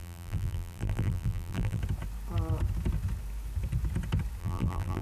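Typing on a computer keyboard: quick, irregular runs of key clicks as commands are entered.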